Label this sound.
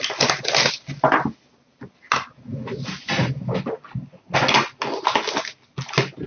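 packaging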